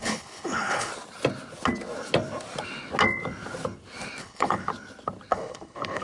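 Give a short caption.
Snowmobile starter motor being worked by hand into its mounting bore in the aluminium engine casing: irregular metal clicks, knocks and rubbing as it is lined up, with some low voice sounds from the mechanic.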